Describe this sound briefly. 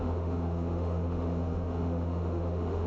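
Single-engine light plane's piston engine and propeller running at steady climb power, heard from inside the cabin as a loud, even drone with a deep hum.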